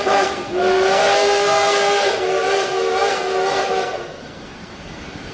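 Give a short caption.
Steam locomotive's multi-note chime whistle blowing a series of blasts: a couple of short, wavering toots.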